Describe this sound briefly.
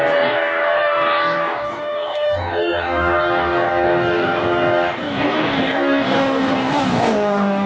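BMW M3 E30 rally car's four-cylinder engine revving hard as it drives past, its pitch climbing and falling over and over as it accelerates, shifts gear and lifts off for corners.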